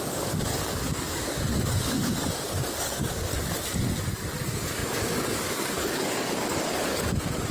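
Shallow waves washing and foaming over a broken concrete shoreline, with wind gusting on the microphone in uneven low buffets.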